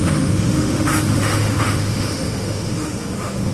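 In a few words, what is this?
dog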